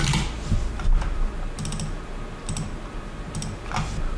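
A handful of separate computer keyboard and mouse clicks, spaced irregularly, as new dimension values are entered.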